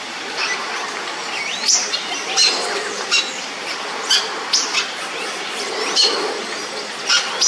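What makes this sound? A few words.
bird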